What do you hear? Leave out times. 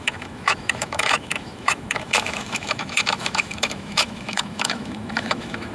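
Small plastic toy trash carts being handled and tipped against a toy rear-loader garbage truck.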